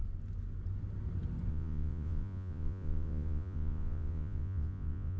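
A car driving, heard from inside the cabin: a steady low rumble of road and engine noise.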